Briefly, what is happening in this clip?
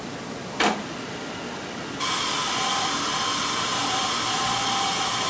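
Pioneer CT-M6R six-cassette changer at work: one sharp mechanical click.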